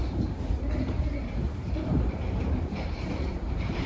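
Low rumble and rattle of a jet bridge walkway as people walk along it.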